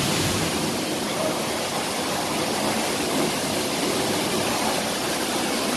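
Hot-water spray wand hissing steadily as its jet is sprayed into a car's engine bay, starting abruptly just after the start.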